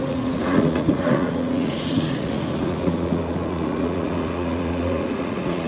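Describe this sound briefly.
Hyundai crawler excavator's Cummins diesel engine running steadily under load with its hydraulics working as it digs and swings.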